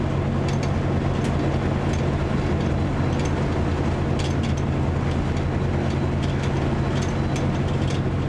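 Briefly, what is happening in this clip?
The Cummins ISC inline-six diesel of a 2002 Blue Bird CS transit bus running under way, heard from inside the cabin: a steady low engine drone whose pitch changes a few times, with frequent rattles and clicks from the bus body.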